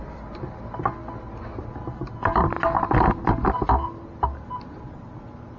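A wooden interior door being handled: a loud cluster of clicks and knocks lasting about a second and a half, with a single click before it and another after.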